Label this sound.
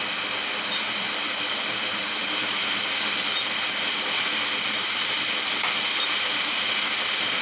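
hot air station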